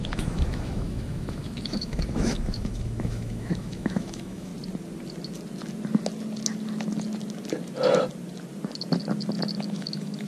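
A pet chewing and biting on a raw chicken foot, with scattered small crunching clicks as it works at the toes.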